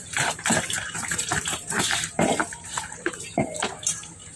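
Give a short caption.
Water splashing and sloshing in a concrete buffalo feeding trough, in irregular wet splashes and knocks.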